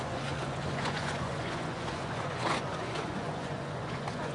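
Boat outboard engine running steadily with a low hum, under a hiss of water and wind. There are a couple of brief louder rushes of noise, about a second in and again past halfway.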